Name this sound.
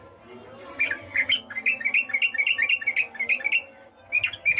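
bulbul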